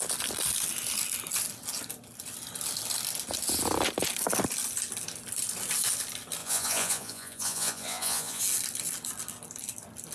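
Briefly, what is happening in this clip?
Foil Disney trading-card pack being crinkled and torn open by hand.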